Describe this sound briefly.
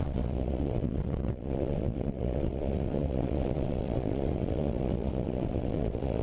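Loud, steady wind rumble buffeting the camera's microphone, from the airflow of a speedglider launching and flying in a strong headwind.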